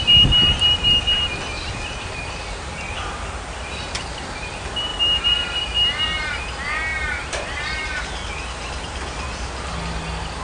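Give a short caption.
Birds calling: thin, high, held notes.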